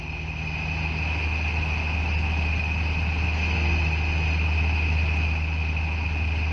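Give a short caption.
Piper PA-23 Apache's twin piston engines and propellers heard from inside the cabin in flight: a steady, loud drone with a deep hum and a higher whine.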